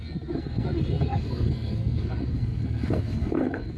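Low, rough rumble of handling noise: the phone's microphone rubbing against a shirt as the camera is moved, setting in about half a second in.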